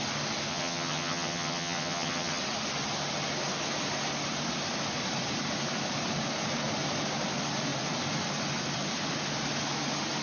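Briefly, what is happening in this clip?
WashTec SoftWash rollover car wash during its brush wash.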